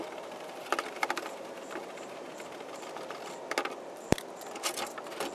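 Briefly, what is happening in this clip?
A long-handled scrub brush scraping and knocking against the inside walls of a plastic IBC tote in irregular strokes.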